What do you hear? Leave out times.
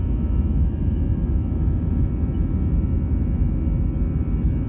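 Airliner cabin noise as the plane rolls along a wet runway: a steady jet-engine hum with a few constant tones over a loud low rumble.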